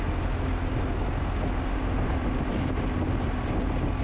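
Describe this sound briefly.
BMW R1250GS boxer-twin engine running steadily under way, with wind rushing over the microphone.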